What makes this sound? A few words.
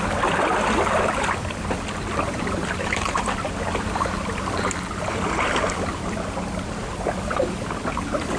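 waves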